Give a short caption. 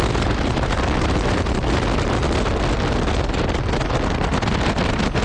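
Heavy, steady wind buffeting on the microphone of an open-cockpit Caterham 7 Supersport at track speed, with the car's engine and tyre noise running beneath it.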